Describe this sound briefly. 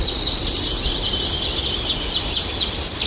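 Birds chirping and trilling in a continuous high-pitched chorus, with a faint low hum underneath.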